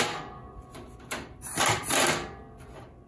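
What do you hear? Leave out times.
Scattered metallic clinks and scrapes of a socket tool on the steel nut and bolt of a washing-machine tub's hose clamp, a handful of sharper clacks apart from the rest with quieter fiddling between them. The socket is not gripping the nut well.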